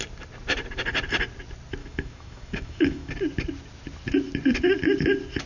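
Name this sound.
man's voice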